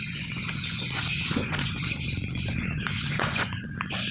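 Wooden stakes being worked into soil by hand to build a cooking hearth: a few soft knocks and scrapes, the sharpest about three and a half seconds in, over a faint steady outdoor hiss.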